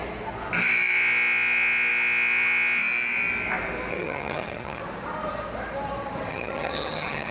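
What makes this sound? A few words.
buzzer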